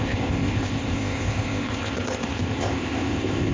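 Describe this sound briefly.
Car engine running, heard from inside the cabin, rising steadily in pitch as the car accelerates, with a few scattered clicks.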